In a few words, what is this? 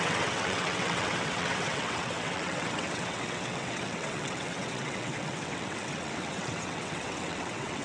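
rushing water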